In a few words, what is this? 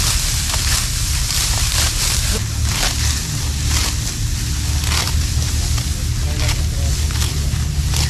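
wheat stalks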